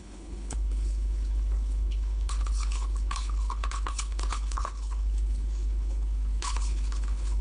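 A metal spoon scraping plain yogurt out of a plastic pot and clinking against the pot and a stainless steel mixing bowl, in a cluster of short clicks and scrapes in the middle and once more near the end. A steady low hum runs underneath.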